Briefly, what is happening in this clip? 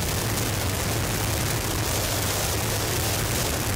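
Harsh noise wall: a loud, unchanging mass of distorted static, with a heavy low hum beneath.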